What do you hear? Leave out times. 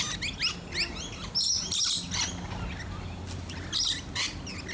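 A flock of rainbow lorikeets chattering and calling while they feed. The calls are high-pitched and come in dense, irregular bursts, with a few short lulls.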